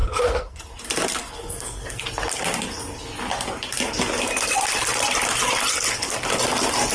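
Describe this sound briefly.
Black beans tipped from a plastic bag into a glass bowl of water for soaking: uneven splashing and trickling of water with the plastic bag crinkling.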